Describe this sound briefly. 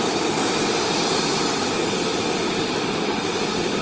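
F-35A Lightning II's single Pratt & Whitney F135 turbofan running at ground idle on the flight line.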